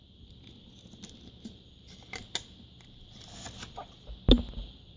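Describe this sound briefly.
Scattered small clicks and ticks of a Sony MiniDisc Walkman's plastic casing and circuit board being handled and worked apart by hand.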